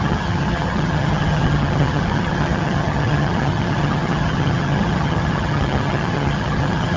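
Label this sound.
diesel train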